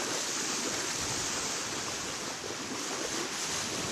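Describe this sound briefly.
Wind buffeting the microphone and water rushing and splashing along the hull of a racing sailboat under way at sea.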